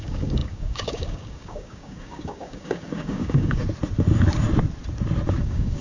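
Low rumble of wind and water around an aluminium jon boat, with scattered clicks and knocks as a bass is fought to the boat on a spinning rod and reel.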